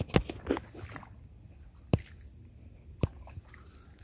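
Footsteps crunching and squelching through wet snow, slush and brush, with a quick run of crunches near the start and two single sharp cracks about two and three seconds in.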